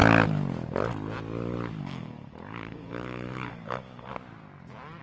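Dirt bike engine revving up and down over a series of jumps, loudest at the very start and fading as the bike pulls away.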